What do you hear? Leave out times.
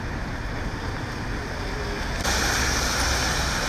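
Cars passing on a rain-soaked street.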